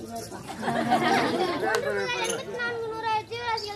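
People talking, with several voices overlapping at times.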